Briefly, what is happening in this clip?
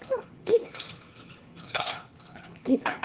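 A small toy puppy rattling and clinking a small hard toy as she bats and rolls it on the carpet: a few short, sharp bursts.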